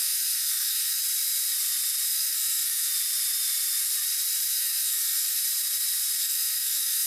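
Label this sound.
table saw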